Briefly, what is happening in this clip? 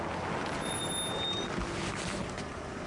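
Film soundtrack background noise.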